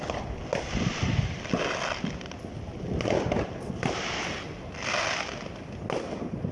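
Four sharp bangs, one to two seconds apart, with bursts of crackling hiss between them.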